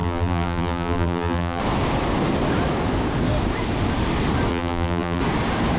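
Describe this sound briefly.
Ocean surf washing onto a sandy beach, with wind rumbling on the microphone; a steady wash with no distinct events.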